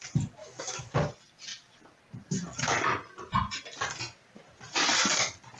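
A cardboard box of trading card packs being handled and opened by hand: scattered soft taps and rustles, with a longer rustle of cardboard and foil packs about four and a half seconds in as the packs come out of the box.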